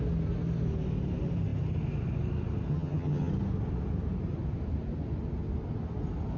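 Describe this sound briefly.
City road traffic.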